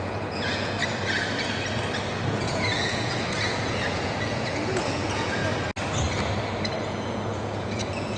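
Din of a busy badminton hall: short high shoe squeaks on the court floors and small racket-on-shuttlecock clicks over a steady low hum and a murmur of voices. The sound cuts out for an instant about six seconds in.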